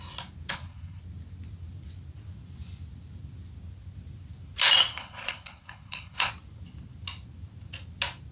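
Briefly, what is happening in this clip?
A rag rubbing over an 1851 Springfield smoothbore musket, with scattered metallic clicks and knocks as the gun and its parts are handled.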